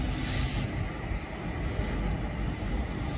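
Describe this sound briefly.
Train hauled by twin WCAG-1 electric locomotives crossing a steel girder bridge: a steady rumble of wheels on the bridge.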